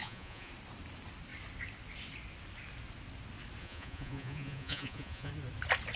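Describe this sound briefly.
Steady high-pitched insect chorus, with scattered short knocks and scrapes of a blade cutting fish on a wooden plank.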